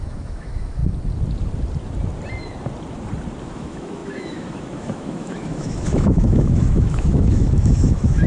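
Wind buffeting the microphone over the rush of a shallow creek, growing louder about six seconds in.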